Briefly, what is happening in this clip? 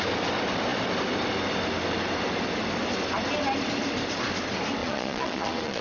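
Korail Mugunghwa-ho passenger coaches rolling along the platform, slowing to a stop.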